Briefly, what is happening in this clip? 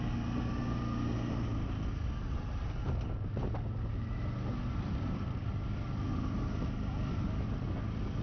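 ATV engine running as it is ridden over gravel, its pitch rising and falling with the throttle.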